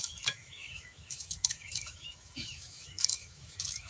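Mostly quiet, with a scattering of faint cracks and knocks from wood being split with an axe and splinters pulled off the log by hand. The firmest crack comes right at the start and another about half a second in.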